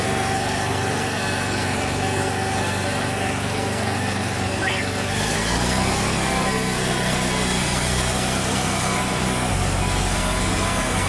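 Van-mounted 350-bar high-pressure sewer jetter running steadily on its 40-horsepower twin engines. Its note shifts about five seconds in, and the low hum changes twice more later on.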